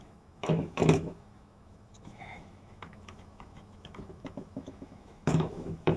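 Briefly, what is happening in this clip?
Light clicks and taps of tools and small parts being handled on a workbench.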